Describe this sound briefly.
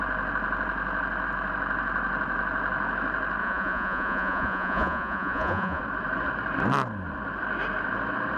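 Onboard 600 cc superstock racing motorcycle engine running on the starting grid with a few quick blips of the throttle.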